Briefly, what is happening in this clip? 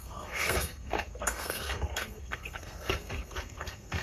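Close-miked eating sounds: wet chewing and lip smacks, with fingers squishing and mixing rice, dal and crisp shredded potato fry on a steel plate. It comes as a dense, uneven run of small clicks and smacks.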